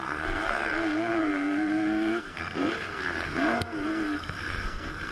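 Motocross bike engine heard from the rider's helmet, revving up and holding high revs, dropping off about two seconds in, then picking up again twice as the throttle is worked. A couple of sharp knocks come near the middle and end.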